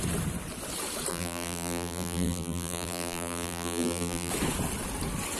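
Small waves washing against a stone embankment, with wind buffeting the microphone.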